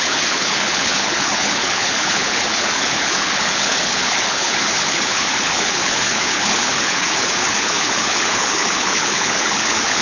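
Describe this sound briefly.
Waterfall and stream water rushing steadily over rocks, an even, unbroken noise.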